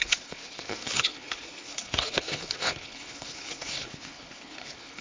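Handling noise from a camera being carried and set on a tripod: a quick run of clicks, knocks and rustles over the first three seconds, then quieter.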